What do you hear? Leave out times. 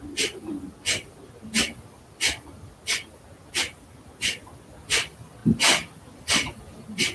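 Kapalabhati breathing.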